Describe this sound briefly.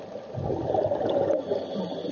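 A scuba diver's regulator breathing, recorded underwater.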